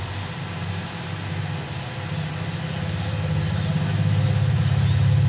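Hot air rework gun's blower running with a steady low hum, growing louder over the last couple of seconds, as it heats the solder holding a phone's charging port to desolder it.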